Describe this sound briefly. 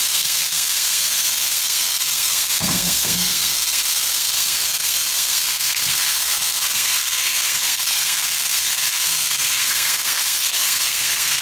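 Sliced beef and ginger sizzling in hot oil in a wok, stirred and turned with a wooden spatula: a steady frying hiss with scattered light clicks and scrapes of the spatula against the pan.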